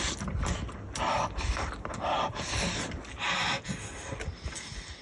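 A person with a mouthful of steaming-hot food, huffing short breaths in and out through an open mouth to cool it. Short clicks of chewing and lip-smacking come between the breaths.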